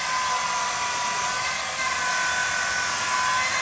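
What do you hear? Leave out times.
Homemade electric drive on a Hill PCP high-pressure hand pump running: twin 12-volt DC motors turn a chain-and-sprocket crank that works the pump handle up and down.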